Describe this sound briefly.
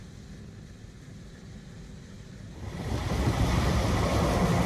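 Low, steady engine rumble of a New Holland CX combine harvester and a tractor working together while grain is unloaded.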